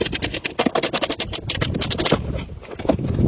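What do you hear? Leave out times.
Irregular clicking, knocking and scraping of hand tools and fasteners worked against the underside of a CFMoto UForce 600 during a skid plate installation, with gravel shifting under the worker.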